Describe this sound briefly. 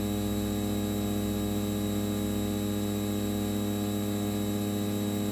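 Steady electrical mains hum, a buzz with many overtones that does not change.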